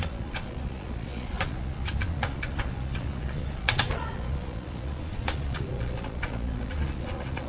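Irregular light clicks and taps of a long screwdriver against the metal and plastic parts inside an opened HP LaserJet M26a printer, about ten in all at uneven spacing, the sharpest about three and a half seconds in, over a steady low hum.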